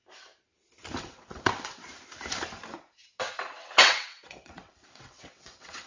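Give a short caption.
Unboxing sounds: a cardboard box being opened and handled, and plastic sprinkler parts and a paper instruction sheet taken out and set down on a wooden table. Irregular rustles, scrapes and knocks.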